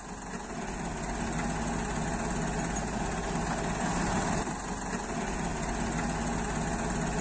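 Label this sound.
truck engine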